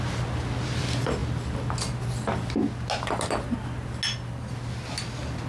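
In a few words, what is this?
metal parts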